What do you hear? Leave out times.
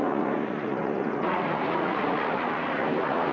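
General Dynamics F-111E jet passing overhead after takeoff, its twin Pratt & Whitney TF30 turbofans making a loud, steady roar.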